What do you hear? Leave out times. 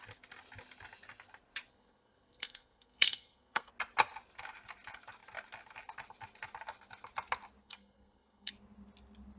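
A hand screwdriver driving small screws into a laptop's plastic bottom case.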